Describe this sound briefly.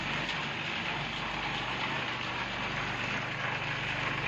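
Machinery running steadily.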